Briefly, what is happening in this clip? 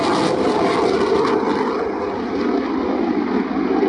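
Romanian Air Force MiG-21's turbojet running at full power in afterburner through its take-off roll and climb-out.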